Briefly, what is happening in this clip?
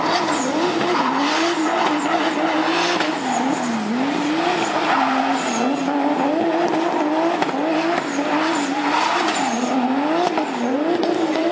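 Drift car sliding sideways with its tyres squealing and skidding, while the engine revs climb and drop again and again as the throttle is worked through the drift.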